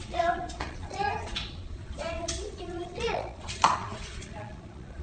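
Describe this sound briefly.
A small child's high voice babbling without clear words, with scattered knocks and taps from a mop being worked over a wet concrete floor, over a steady low hum.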